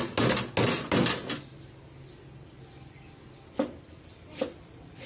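Ginger and lemongrass being smashed and chopped fine: heavy, even strokes about two and a half a second that stop about one and a half seconds in, followed by two lighter knocks near the end.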